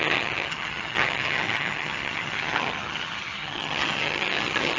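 Mountain bike tyres rolling over hard-packed dirt and gravel, a steady crunching hiss, with one sharp knock from the bike a little over a second in.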